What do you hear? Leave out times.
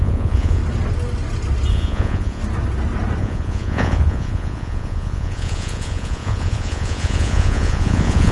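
KSRTC Sarige bus under way: a steady low rumble of engine and road noise.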